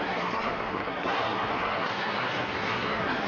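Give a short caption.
Ice hockey play heard up close on the rink.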